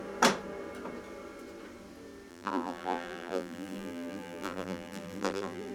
tea cafe house, Kokedera, Kyoto, Japan - again, rivers